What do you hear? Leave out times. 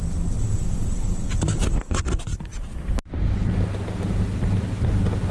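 Steady low rumble of engine and tyres heard from inside a moving car.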